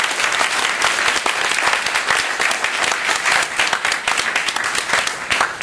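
An audience applauding, many hands clapping at once, starting to thin out near the end.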